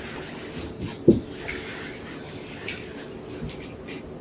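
Kittens and their mother moving and playing on a carpeted floor: soft rustling and scratching, with a dull thump about a second in, over a faint steady hum.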